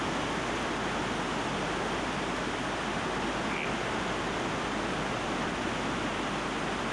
frogs by the sea. At first i was really surprised: amphibians and salt water doesn't seem like a healthy combination. But then i found out that bjust behind the beach raainwater pools were formed in the undergrowth. So now you can enjoy in audio the combination of sea and frogs